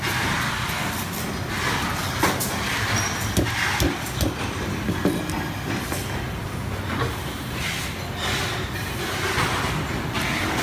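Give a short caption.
Steady mechanical rumble and hiss.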